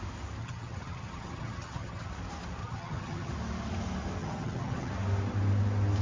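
Street traffic: a motor vehicle's engine runs close by, growing louder near the end, over a steady hiss.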